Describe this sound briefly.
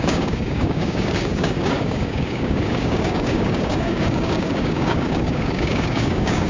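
Diesel-hauled passenger train, Class 37 locomotive 37714 at the head, running at speed as heard from an open carriage window: a steady rumble of wheels on the rails and rushing air.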